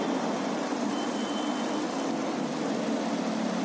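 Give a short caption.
Kochi Metro train coming into an elevated station.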